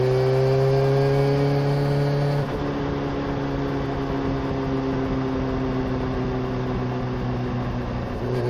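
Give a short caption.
Honda CBR motorcycle engine under way, rising in pitch and getting louder in four stretches as it is opened up, each ending in a sudden drop as the throttle eases off, with steady running in between.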